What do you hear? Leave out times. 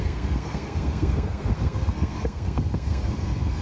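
Passenger train running at speed, heard from inside the carriage: a steady low rumble of wheels on track.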